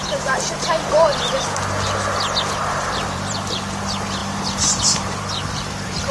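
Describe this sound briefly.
Hoofbeats of a cob on a soft arena surface, growing louder as the horse approaches a crosspole.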